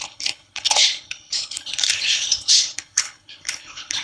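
A hen's egg being tapped against a glass and cracked open by hand: a run of irregular sharp clicks and short crackles of breaking eggshell, the loudest about two seconds in.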